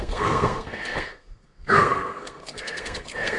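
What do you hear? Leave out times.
A mountain-bike rider panting hard.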